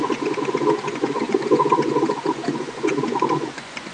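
Hookah water bubbling steadily as smoke is drawn through the hose in one long pull, which stops about three and a half seconds in.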